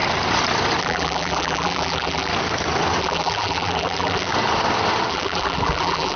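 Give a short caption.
Small boat outboard motor running steadily at idle, heard faintly over a steady hiss.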